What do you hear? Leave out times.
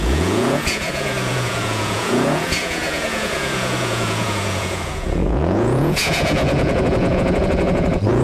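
Mini F56 John Cooper Works 2.0-litre turbocharged four-cylinder revved repeatedly in short throttle blips, each rising sharply and falling back to idle, heard from a microphone in the engine bay.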